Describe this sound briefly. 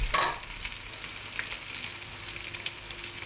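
Chopped onion sizzling in hot oil in a metal kadhai while a wooden spatula stirs and scrapes it.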